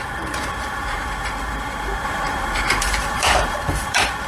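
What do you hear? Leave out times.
Scattered light clicks and taps of the plastic quadcopter arm and frame being handled while motor wires are fed through.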